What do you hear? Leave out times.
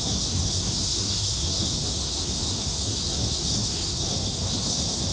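A dense, steady chorus of cicadas buzzing high and shrill, with a bird's short chirps in little clusters now and then. Wind rumbles on the microphone underneath.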